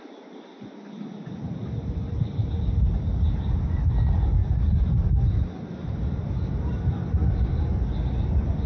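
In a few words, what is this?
cricket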